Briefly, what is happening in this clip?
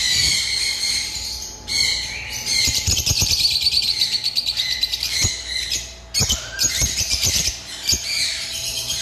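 A group of caged lovebirds chattering in rapid, shrill, high-pitched chirps, almost nonstop with a few brief pauses.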